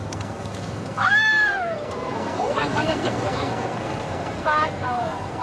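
A series of short, high-pitched, meow-like squealing calls, about five in all. The loudest is a longer call about a second in that rises and then falls in pitch.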